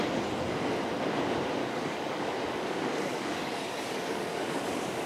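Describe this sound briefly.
Freight train's container wagons rolling past on jointed track, the wheels clacking rhythmically over the rail joints.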